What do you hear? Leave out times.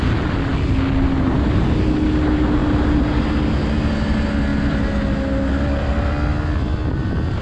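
Motorcycle engine under way, its revs rising and falling as it rides.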